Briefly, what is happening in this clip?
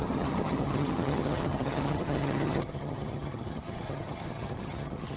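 Onboard sound of a short-track race truck running at speed: a steady engine drone buried under heavy wind buffeting on the camera microphone.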